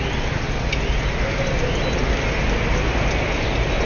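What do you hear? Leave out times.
Weather sonification playing over loudspeakers: a steady wind-like rushing hiss that stands for a breeze freshening from the south-west, with a light rain-like patter and a few faint chirps.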